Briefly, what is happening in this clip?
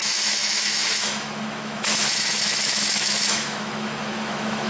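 Welding arc crackling and sizzling as weld is built up on a snapped exhaust manifold bolt recessed in the cylinder head, to give the broken bolt something to grip.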